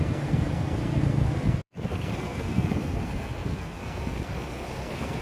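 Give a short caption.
Swollen, muddy river in flood rushing steadily past.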